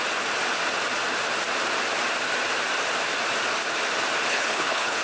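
Steady rain falling on canal water and thick foliage, an even hiss that stays at one level without breaks.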